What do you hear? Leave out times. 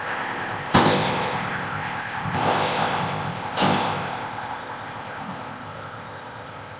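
Mack front-loader garbage truck engine and hydraulics running as the forks lift a steel dumpster over the cab and tip it into the hopper.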